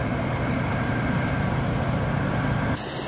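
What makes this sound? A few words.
train locomotive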